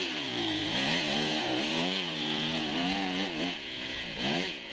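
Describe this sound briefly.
Dirt bike engine heard from on board, revving up and dropping back again and again as the throttle is opened and shut through the turns of a motocross track.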